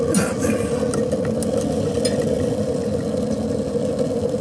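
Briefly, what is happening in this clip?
Wood-pellet rocket stove boiler running hot, a steady droning hum throughout.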